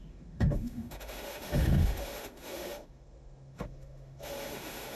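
Busted rear wiper motor of a Jeep Grand Cherokee WJ failing its test: scraping and rubbing with a couple of knocks and a heavy thump about two seconds in, then a steady low hum. The motor does not carry the wiper through its sweep.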